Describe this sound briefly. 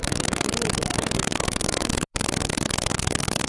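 Loud, steady hiss-like noise across the whole range with no words or distinct events in it, a badly degraded recording.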